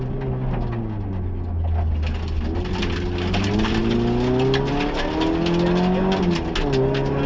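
Front-wheel-drive Vauxhall Nova rally car's engine heard from inside the cabin, revving hard under acceleration: it eases off briefly at the start, then climbs steadily in pitch for several seconds before dropping at a gearchange about six and a half seconds in and pulling again. Many sharp ticks and clicks run over the engine through the second half.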